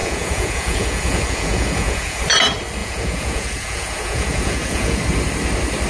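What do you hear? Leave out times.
Engine of a small yellow rail maintenance vehicle running with a steady low rumble as it slowly moves a coupled wooden passenger carriage along the track.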